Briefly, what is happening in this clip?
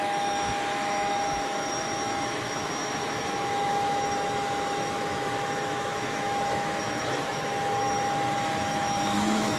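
Stick vacuum cleaner running steadily over a rug, a steady high whine over the rush of the suction.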